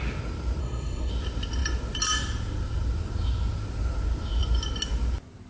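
Small metallic clinks and clicks from an antique brass powder box and its fine chain being handled and turned over, with one sharp click about two seconds in, over a low steady hum that cuts off near the end.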